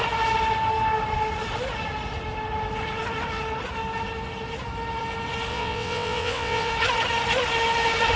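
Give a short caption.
Feilun FT011 RC boat's brushless electric motor, on a 4S battery, running at speed as a steady high-pitched whine.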